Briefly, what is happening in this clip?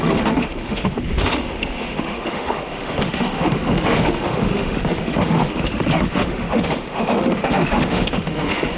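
Mountain bike rolling down a rough technical trail: a continuous clatter of tyres over dirt, roots and rock, with irregular knocks and rattles from the bike as it hits bumps and drops.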